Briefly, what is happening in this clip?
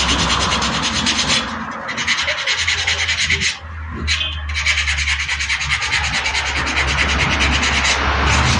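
Hand sanding of a small wooden drawer pull with 120-grit sandpaper: quick back-and-forth strokes of paper rubbing on wood, broken by a few short pauses.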